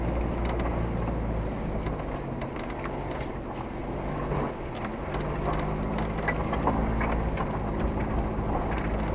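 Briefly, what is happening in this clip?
Engine of an off-road SUV crawling at walking pace.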